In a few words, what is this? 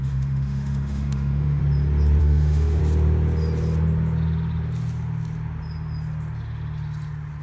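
engine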